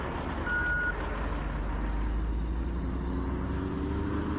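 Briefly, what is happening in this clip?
Heavy diesel engines running.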